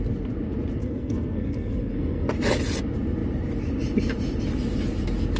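Steady low rumble of a car idling, heard from inside the cabin. About two seconds in comes a short rustle of paper as an envelope is torn open, followed by a few faint paper ticks.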